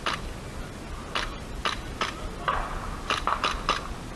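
Airsoft guns firing: about eight sharp pops at irregular intervals, with a quick run of four shots about three and a half seconds in.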